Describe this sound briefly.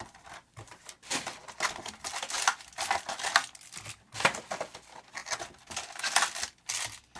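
Wrapped trading-card packs and a cardboard hobby box being handled: irregular crinkling, rustling and light clicking as the packs are pulled out and set down.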